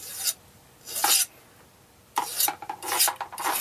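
Flat hand file rasping across the end of a 1/8-inch brass rod, rounding off (radiusing) the cut end. About five separate strokes, the last three coming closer together.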